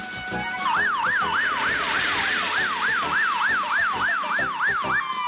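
Fire engine siren wailing, rising and falling about three times a second. It starts about a second in and settles into one falling tone near the end.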